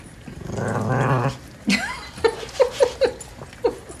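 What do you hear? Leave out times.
German Shorthaired Pointer humming and grumbling.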